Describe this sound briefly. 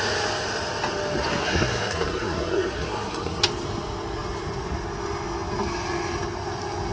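Case IH 620 Quadtrac's diesel engine working under load as it pulls a scraper through dirt, getting louder as it passes close and easing off after. A few sharp knocks stand out over the engine.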